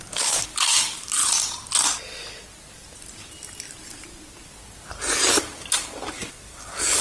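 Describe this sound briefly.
Close-miked eating.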